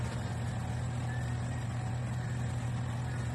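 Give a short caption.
Heavy diesel engines of a large Komatsu hydraulic mining excavator and a rigid haul truck running as one steady low drone.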